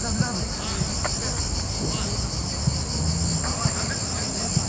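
A steady, high-pitched chorus of insects chirring without a break, with faint distant voices beneath it.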